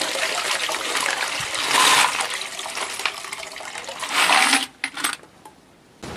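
Dirty, soapy wash water pouring from a rotary tumbler drum into a bucket of foamy water, with the wet 5.56 brass cartridge cases inside the drum clinking as it is tipped. The pour swells twice and stops about five seconds in, followed by a few clicks.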